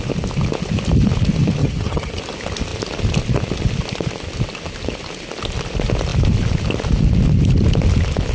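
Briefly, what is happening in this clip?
Rain falling on a wet asphalt path and its puddles, many separate drops pattering over a steady hiss.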